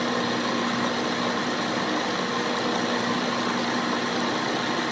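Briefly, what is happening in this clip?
Metal lathe running steadily, turning 6 mm aluminium round stock: a continuous mechanical hum with a constant low tone.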